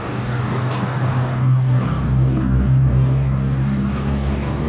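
A motor vehicle engine running close by: a steady low hum that rises a little in pitch about two seconds in and settles again. A single sharp click about a second in.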